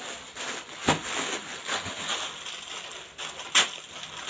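Clothes being handled: fabric rustling and crinkling as a dress is moved and spread out, with a few sharp clicks, about a second in, near four seconds and just before the end.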